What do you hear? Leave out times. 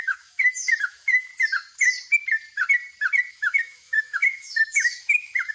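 Caged yellow-vented bulbul (trucukan) singing a long, unbroken ropel.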